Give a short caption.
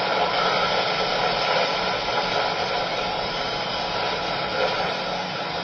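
Steady static hiss from a budget Coby shortwave radio's speaker, the wanted station lost under interference and not coming through.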